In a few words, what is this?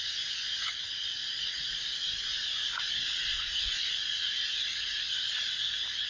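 animal chorus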